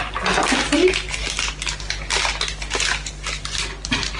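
Cheese wrapper crinkling as it is unwrapped and handled, in an irregular run of sharp crackles.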